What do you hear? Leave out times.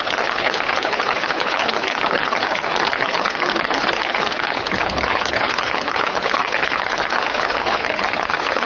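Large audience applauding: dense, steady clapping from many hands.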